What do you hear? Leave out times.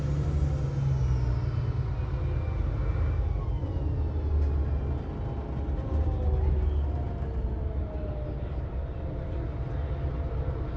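VDL DB250 double-decker bus under way, heard from the upper deck: low engine and road rumble with several whines that rise and fall in pitch as the bus speeds up and slows.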